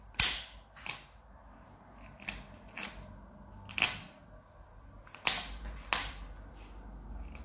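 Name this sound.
whittling knife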